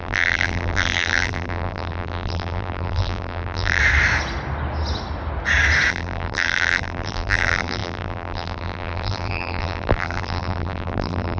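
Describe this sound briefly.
Hooded crows giving short, harsh caws again and again, mobbing calls aimed at a cat.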